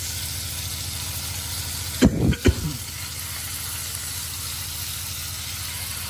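Battered pieces frying in hot oil in a black pan, a steady sizzle throughout, with two short knocks a little over two seconds in.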